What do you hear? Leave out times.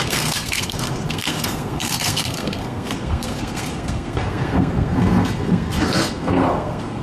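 Plastic instant-noodle packaging crinkling and rustling as it is handled and torn open.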